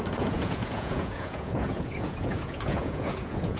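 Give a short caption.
Wind buffeting the microphone over the rush of water along a moving canal boat's hull, with many irregular small splashes and ticks.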